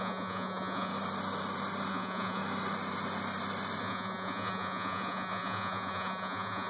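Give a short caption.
Tractor engine running steadily under load while driving a New Holland H7220 disc mower-conditioner that is cutting hay.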